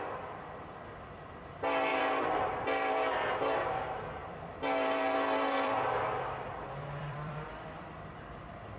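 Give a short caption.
Norfolk Southern freight locomotive's air horn blowing grade-crossing signals: several groups of long and short blasts as the train works through successive street crossings. The blasts get longer as it nears.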